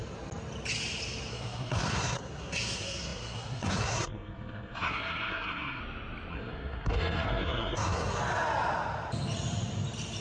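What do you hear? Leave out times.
A volleyball being struck by hands and arms in rally play: a handful of sharp slaps, echoing in a large gym hall, with players calling out between hits.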